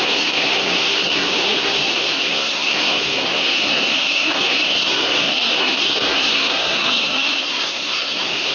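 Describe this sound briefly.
High-pressure wash wand spraying water onto a semi truck's cab and sleeper: a loud, steady hiss of the jet on the metal, shifting a little as the spray moves.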